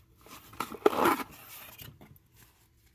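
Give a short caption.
A stack of baseball cards being handled over a cardboard storage box.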